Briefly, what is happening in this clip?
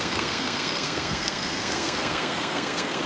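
Rain falling steadily, an even hiss with a few faint ticks.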